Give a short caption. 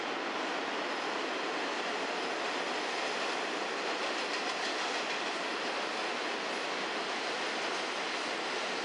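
An R46 subway train running through the station at speed on the express track without stopping. It makes a loud, steady rail noise.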